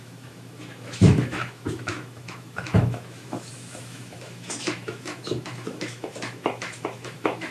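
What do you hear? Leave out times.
Knife cutting through layered baklava dough in its baking tray.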